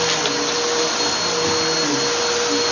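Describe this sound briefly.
Bissell upright vacuum cleaner running steadily with a high whine, and a lower hum that wavers in pitch as it is pushed about. A few short bursts of crunching come as it sucks up dry crumbs.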